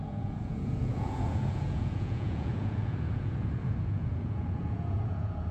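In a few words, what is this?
roller coaster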